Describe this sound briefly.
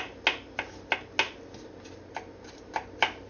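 A small kitchen knife chopping sweet pickles on a cutting board.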